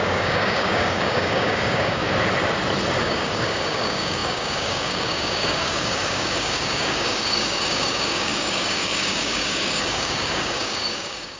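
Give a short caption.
Steam locomotive hauling a passenger train running close by.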